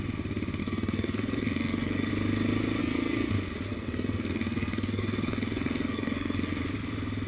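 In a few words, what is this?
quad bike engine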